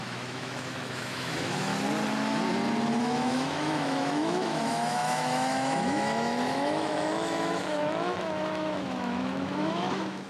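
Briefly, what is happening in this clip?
The swapped single-turbo Toyota 2JZ-GTE straight-six of a drifting GT86, revving hard and repeatedly rising and falling in pitch as the throttle is worked through the slides. Under it is a steady hiss of tyres throwing spray off wet tarmac.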